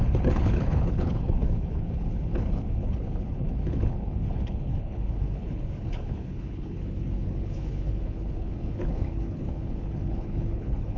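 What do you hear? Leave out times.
A car driving along a rough, rutted dirt road, heard from inside the cabin: a steady low rumble of engine and tyres, with frequent small knocks and rattles as it goes over the bumps.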